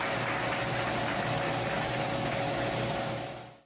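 A steady rushing noise with a constant hum fades out a little before the end and gives way to dead silence.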